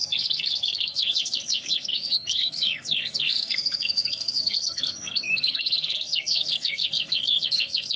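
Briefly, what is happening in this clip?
Two domestic canaries singing together, an unbroken stream of fast, high-pitched rolling trills and chirps.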